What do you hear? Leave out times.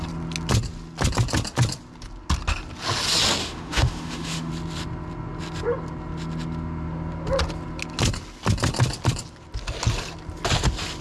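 Pneumatic roofing nailer driving shingle nails in quick bursts of several shots, group after group, over a steady low hum.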